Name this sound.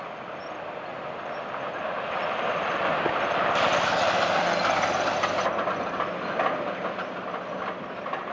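jeep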